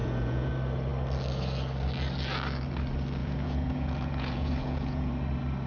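Kubota BX23S compact tractor's three-cylinder diesel running steadily under load, with scraping and tearing as the loader forks rip sod and landscape fabric out of the ground, loudest between about one and two and a half seconds in, and a sharp click near the middle.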